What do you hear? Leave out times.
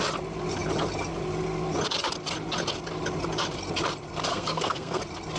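NT18K mini excavator's small engine running steadily under load, with repeated irregular clattering, crunching and scraping of wooden boards and corrugated sheet metal as the bucket tears into and drags the demolition debris.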